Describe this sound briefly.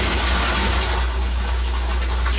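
Water rushing through a water-meter test bench, over a steady electrical hum.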